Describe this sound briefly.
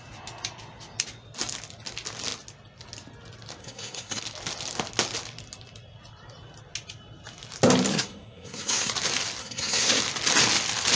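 Packaging being handled: cardboard and plastic rustling and crackling.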